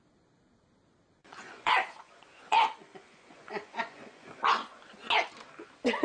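Small white puppy barking at its own reflection in a mirror. After a silent start come single sharp barks about a second apart, quickening into a rapid run near the end.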